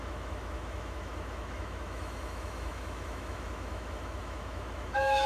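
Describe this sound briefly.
A JNR DE10 diesel-hydraulic locomotive's engine runs steadily.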